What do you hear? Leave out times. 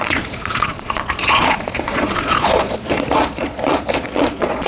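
A person biting and chewing a crispy fried chicken drumstick: a close run of sharp crunches from the fried batter, with wet chewing between bites.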